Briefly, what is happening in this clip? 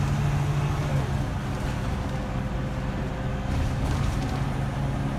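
Scania L94UB bus's 9-litre five-cylinder diesel engine running under way, heard from inside the cabin: a steady drone over road rumble.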